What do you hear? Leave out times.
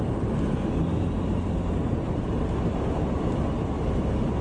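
Piper Sport (PS28 Cruiser) light aircraft heard in the cockpit: its engine hums steadily at low power through the flare.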